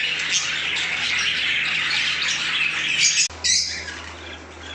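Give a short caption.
Many budgerigars chattering and chirping at once, a dense, unbroken flock chorus.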